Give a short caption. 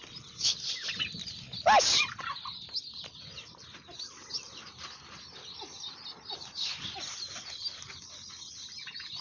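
A flock of 16-day-old ducklings peeping together in a steady high chatter, with wing flapping and scuffling among them.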